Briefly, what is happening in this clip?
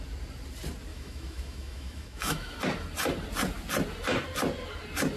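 Repeated sharp knocks on wood: a couple of single strikes.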